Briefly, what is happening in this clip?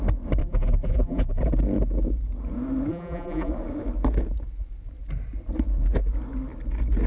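Muffled underwater rumble picked up through a speargun-mounted camera housing, with a low wavering hum that rises and falls.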